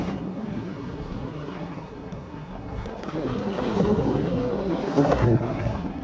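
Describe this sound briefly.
Ocean surf washing around a wading angler, with wind buffeting the microphone.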